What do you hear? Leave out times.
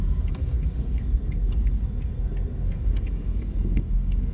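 Low, steady rumble of a car's engine and tyres on a wet road, heard from inside the moving car's cabin.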